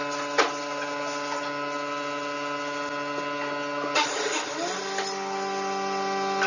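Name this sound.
hum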